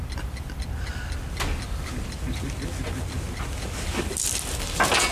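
A clock ticking faintly in a quiet room, with a low steady hum underneath. Near the end come a couple of brief rustling noises.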